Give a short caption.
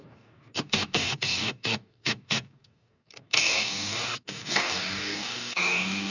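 Cordless drill running under load in long spells as it drives screws into the beam timber, its motor pitch wavering and stepping up and down. Short knocks come in between, and the sound is cut off abruptly several times.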